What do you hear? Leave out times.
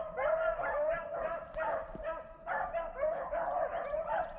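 A pack of hunting dogs baying and yelping on a trail through the brush, many overlapping cries in a steady run.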